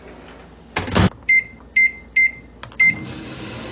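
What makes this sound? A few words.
microwave oven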